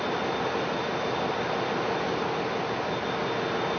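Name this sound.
engine room machinery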